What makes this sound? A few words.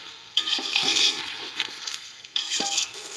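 stirring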